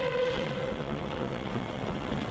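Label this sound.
steam train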